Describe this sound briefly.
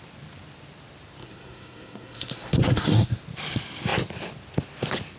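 Hands handling a Lego Technic plastic model: scattered clicks and knocks of plastic parts.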